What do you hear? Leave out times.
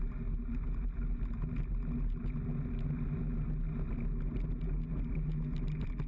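Mountain bike being ridden, heard through a handlebar-mounted camera: a loud, steady low rumble of tyres on the path and wind on the microphone, with some rattling.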